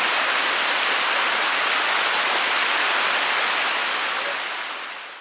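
Steady hiss of rain falling on the tarp and the ground around it, fading out near the end.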